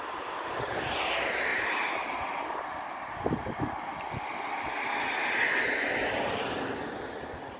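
Wind buffeting the microphone in short gusts, over a steady rushing rumble that swells twice. The rumble is from a distant Sr1 electric locomotive hauling a freight train towards the line-side.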